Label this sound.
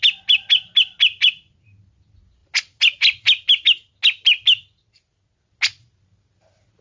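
bulbul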